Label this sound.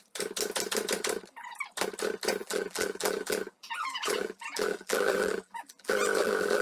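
motorcycle engine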